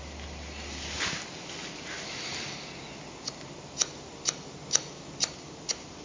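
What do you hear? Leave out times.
Barber's scissors snipping short grey hair: a run of light snips.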